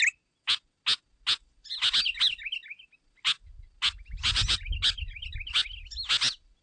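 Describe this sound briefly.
Sooty-headed bulbul calling loudly and without let-up.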